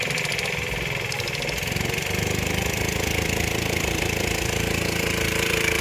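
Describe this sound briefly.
Engine of a small wooden river boat running steadily while under way.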